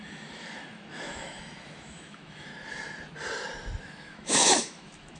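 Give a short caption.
A person breathing and sniffing close to the microphone.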